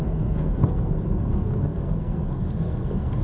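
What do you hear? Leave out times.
Steady engine and road rumble heard from inside a moving 2002 Volkswagen Beetle (vocho).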